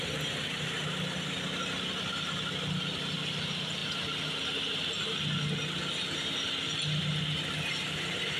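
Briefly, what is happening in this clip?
Asphalt paver's engine running steadily under a strong, even hiss.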